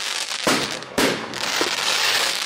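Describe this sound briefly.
A 25-shot, 32 mm firework cake firing shot after shot in quick succession, the launch reports and mid-air bursts overlapping, with a continuous hiss between them.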